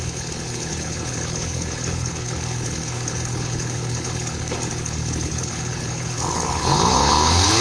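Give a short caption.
Small petrol engine of a backpack sprayer running its pressure pump through a gearbox freshly fitted with new sealed bearings and grease.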